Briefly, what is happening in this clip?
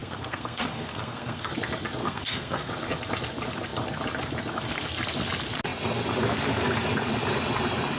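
Sugar syrup bubbling and sizzling in a metal pan as it soaks into a baked bread dessert, with scattered sharp clinks of a metal spoon against the pans.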